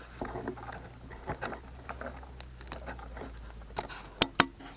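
Footsteps crunching and rustling through dry grass and fallen leaves, uneven and irregular, with two sharp clicks close together about four and a half seconds in.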